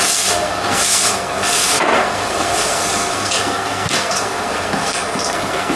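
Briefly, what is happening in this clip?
A hand sweeping flat across a large sheet of painting paper on a cloth-covered table: three short brushing swishes.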